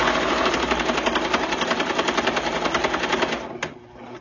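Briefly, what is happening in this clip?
Domestic sewing machine stitching a seam through towel fabric.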